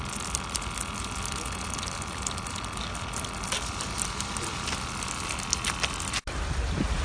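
Live sprats flapping on concrete, a scatter of small wet slaps and ticks over a steady hum. About six and a half seconds in it cuts to wind buffeting the microphone.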